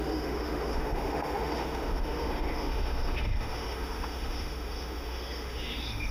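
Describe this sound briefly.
Insects trilling steadily in a high, evenly pulsing chirr, over a low rumble and a few scattered short high chirps.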